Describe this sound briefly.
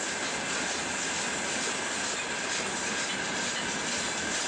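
Open freight gondola wagons of a long freight train rolling past, their wheels squealing over the rails in a steady high tone over the rolling rumble.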